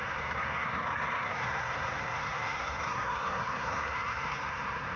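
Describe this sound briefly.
Steady diesel engine sound from a sound-equipped HO scale GE ES44AC model locomotive, played through its onboard speaker.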